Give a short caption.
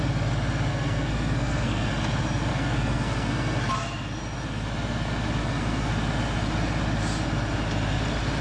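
LS compact tractor's diesel engine running steadily while it works its grapple loader.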